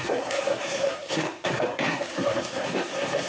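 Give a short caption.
Wire whisk beating batter in a plastic mixing bowl, clattering in stretches with short pauses.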